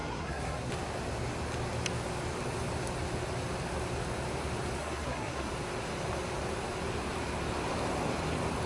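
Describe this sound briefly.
Steady low rumble of outdoor background noise.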